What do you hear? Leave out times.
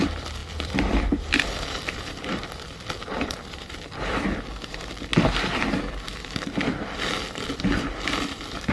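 Green pasted gym chalk blocks being crushed: a dense, continuous run of crunches and crumbly crackles, with sharper snaps here and there.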